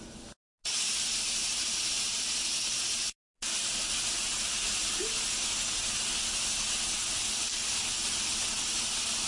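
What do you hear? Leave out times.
Wooden spatula stirring ground beef and frozen mixed vegetables in a frying pan, with irregular knocks and scrapes against the pan.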